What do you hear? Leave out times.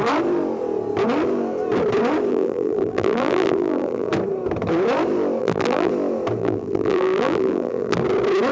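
Nissan GT-R's twin-turbo V6 revved hard again and again while standing still, each rev rising and falling, with sharp pops and bangs from the exhaust as it spits flames.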